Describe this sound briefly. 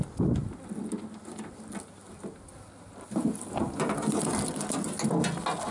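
Handling noise as a mesh yabby trap is emptied onto a ute tray: scattered taps, rustles and clicks as the freshwater crayfish drop out and are picked up, with a few sharper knocks.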